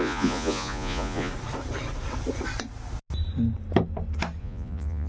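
Metal spatula stirring and scraping masala paste as it fries and sizzles in a large aluminium kadhai. After a cut about two and a half seconds in, the hiss stops and a few sharp metal clinks sound against the pan as water is poured in from a steel glass.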